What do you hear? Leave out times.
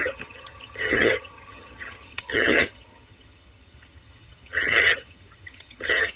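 Close-up eating sounds of someone slurping glass noodles (japchae).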